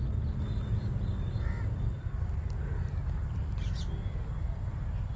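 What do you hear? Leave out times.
Crows cawing now and then over a steady low rumble.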